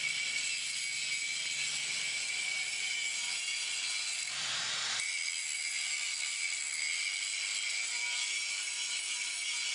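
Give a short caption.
Angle grinder whining steadily at a high pitch, mixed with the hiss of a gas welding torch.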